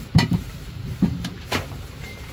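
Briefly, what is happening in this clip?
Irregular light knocks and clicks of objects being handled.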